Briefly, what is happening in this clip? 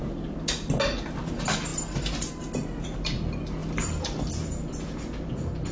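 Metal forks clinking and scraping on a ceramic plate and salad bowl in short irregular ticks, along with close-up chewing and mouth sounds of eating.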